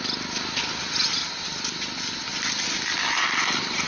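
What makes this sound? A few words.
cat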